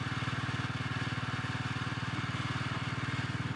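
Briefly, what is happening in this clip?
Small mini loader's engine running steadily.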